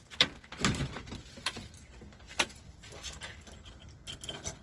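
Keys jingling with a few sharp clicks and knocks, one with a dull thump about a second in: a house door being unlocked and opened.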